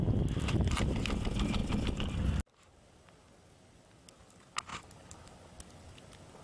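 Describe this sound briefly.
Wind buffeting the microphone on a moving chairlift.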